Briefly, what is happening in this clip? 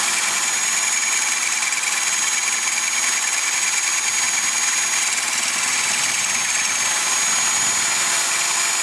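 Hammer drill with a half-inch masonry bit boring into a concrete wall, running steadily under load.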